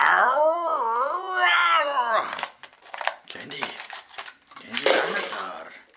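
A person's drawn-out wordless vocal exclamation, wavering up and down in pitch for about two and a half seconds. Then clicks and rustling as plastic toy packaging is handled, with another short vocal sound near the end.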